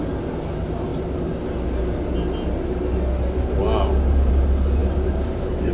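A vehicle's engine running with a deep, steady rumble, heard from inside the cabin as it crawls through traffic. The rumble grows louder in the middle. Street voices come through, one briefly about four seconds in.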